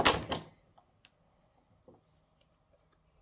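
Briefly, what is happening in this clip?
An oil filter cutter working around the steel can of an ACDelco oil filter, making runs of rapid clicking and scraping as the filter is turned against the blade.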